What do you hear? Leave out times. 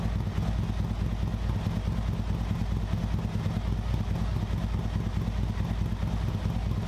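2021 Harley-Davidson Road Glide Special's Milwaukee-Eight 114 V-twin, fitted with a Feuling 465 Reaper cam and a Khrome Werks 2-into-2 exhaust, idling steadily.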